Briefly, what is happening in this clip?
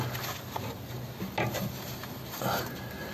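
A few faint, sharp clicks and light scraping of a gloved hand handling a thin metal linkage rod and coil spring while hooking the spring on.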